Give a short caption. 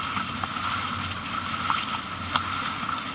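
Steady rush and splash of water from a dragon boat crew paddling hard, with a few scattered sharp knocks.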